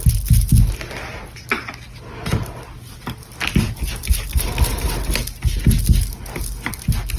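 Soft, irregular taps and light rustling of a makeup brush being dabbed on an ink pad and onto paper on a tabletop, with a quieter stretch of a couple of seconds after the first second.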